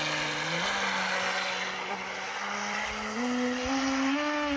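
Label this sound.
RC boat motor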